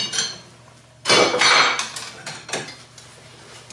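Metal hand tools clinking and clattering on a workbench as they are handled: two light, ringing clinks, then a louder clatter about a second in and a smaller knock a little later.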